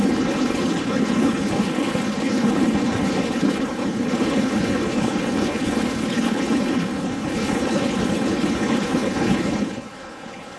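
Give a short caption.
Steady outdoor rushing noise.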